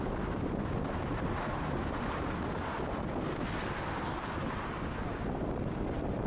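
Steady road traffic: cars, vans and pickups driving past on a multi-lane city road, a constant wash of engine and tyre noise.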